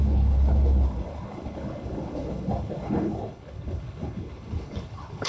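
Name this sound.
electric spark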